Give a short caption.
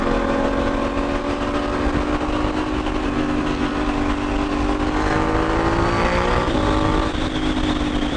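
Motorcycle engine running under load on the move, heard from the bike itself.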